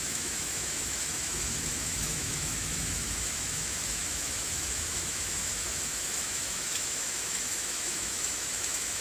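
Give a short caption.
Heavy thundershower rain falling steadily.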